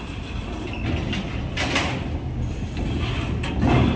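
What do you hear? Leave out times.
Heavy vehicle engines running, a steady low rumble.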